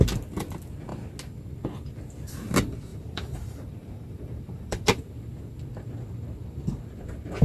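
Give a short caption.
Car sun visor being handled.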